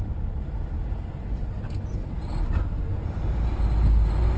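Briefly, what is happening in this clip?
Diesel engine of a Mack semi-truck, heard from inside the cab as a steady low rumble with road noise.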